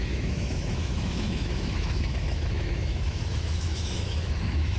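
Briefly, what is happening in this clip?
A long freight train's cars rolling past close by.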